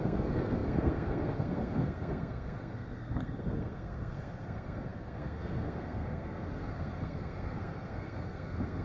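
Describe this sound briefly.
Yamaha sport motorcycle's engine running under way.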